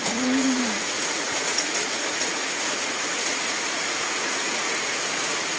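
Heavy rain falling steadily on foliage and ground, an even hiss throughout. About half a second in there is a brief tone that rises and then falls.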